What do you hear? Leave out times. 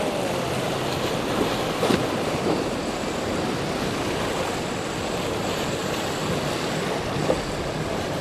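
Outboard engines of center-console boats running through rough inlet waves, over the rush of water and spray and wind buffeting the microphone.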